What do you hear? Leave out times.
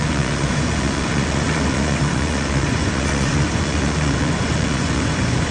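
Diesel engines of heavy earthmoving equipment running, their pitch shifting a little with load.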